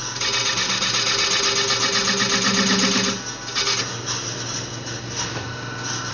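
Narrow parting tool cutting a groove into a spinning jatoba (Brazilian cherry) cutting board on a wood lathe: a rough cutting noise over the lathe's steady hum, starting suddenly and easing off briefly about halfway through.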